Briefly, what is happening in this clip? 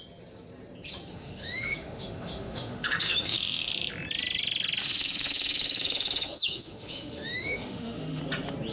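Canary singing.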